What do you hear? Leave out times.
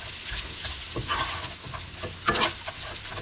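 Smoked squirrel meat sizzling in a pan as it is stir-fried in soy sauce.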